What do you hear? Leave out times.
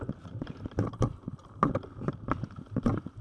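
Bicycle and its loaded bags rattling and clunking over the uneven towpath inside a long canal tunnel, a steady run of irregular sharp knocks and clicks with a faint hum beneath.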